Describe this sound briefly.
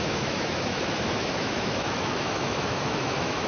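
Loud, steady rush of a river pouring over a rocky cascade.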